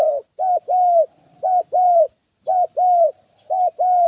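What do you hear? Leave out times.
Spotted doves bow-cooing at each other in a cooing contest.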